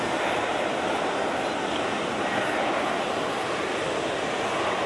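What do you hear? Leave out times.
Boeing 777-300 jet engines running with a steady rushing noise.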